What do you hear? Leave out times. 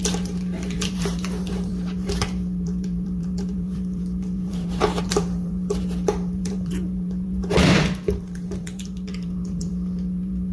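A knife cutting through a rubber radiator hose: irregular small scrapes and clicks as the blade works through the rubber, trimming the new hose to length.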